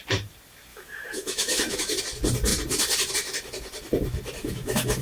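Paintbrush scrubbing oil paint onto a canvas in quick, scratchy strokes. The brushing starts about half a second in, after a couple of light knocks.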